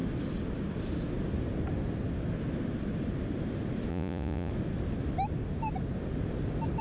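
Wind buffeting the microphone over steady surf. About five and a half seconds in, a Minelab Manticore metal detector starts sounding short repeated beeps as it is swept over a buried target.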